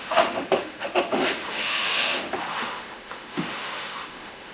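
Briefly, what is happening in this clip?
Sheets of paper rustling and being shuffled on a table.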